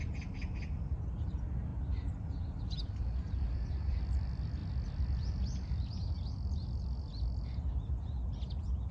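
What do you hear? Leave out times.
Small birds chirping in scattered short calls.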